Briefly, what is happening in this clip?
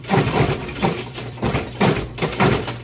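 Consew 226 walking-foot industrial sewing machine stitching through vinyl.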